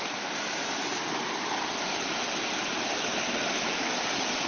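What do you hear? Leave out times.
Rain-swollen stream running fast over bare rock slabs: a steady rush of water with foamy white-water churning.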